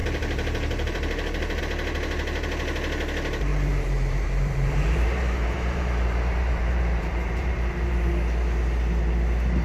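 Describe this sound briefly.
Diesel engine of a wheel loader running under load as it lifts and carries a pickup bed on its forks.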